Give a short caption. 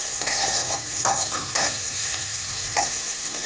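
Chopped masala frying in hot oil in a metal kadhai, sizzling steadily, while a steel spoon stirs it and scrapes against the pan with several sharp clicks.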